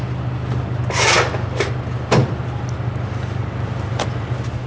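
Truck engine idling with a steady low hum, while the rear doors of a box trailer are swung open and secured: a short rush of noise about a second in, then a few sharp metal clunks, the loudest about halfway through.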